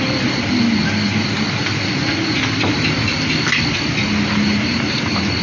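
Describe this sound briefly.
Night insects trilling steadily at one high pitch over a steady hiss and low hum.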